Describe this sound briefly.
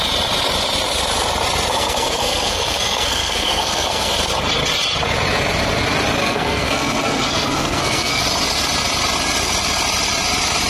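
Engine-driven homemade circular sawbench running, its large blade ripping through logs and boards. The running noise is steady and loud, and its tone changes abruptly a few times.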